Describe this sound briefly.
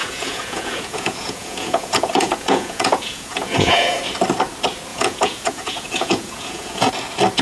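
Light plastic clicks and taps as fingers press down on DDR4 RAM sticks and their one-sided retention clips in a motherboard's memory slots.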